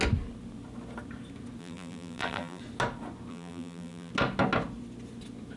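Steel scissors being handled and snipping thread ends close to a leather seam: several short, sharp metallic clicks in small groups, a second or two apart.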